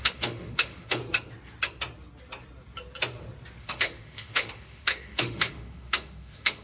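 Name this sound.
spanner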